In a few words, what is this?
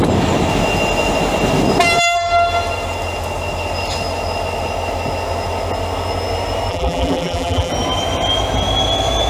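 diesel locomotive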